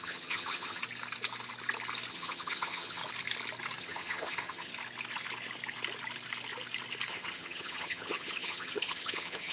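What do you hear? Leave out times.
Small rock-garden fountain trickling steadily.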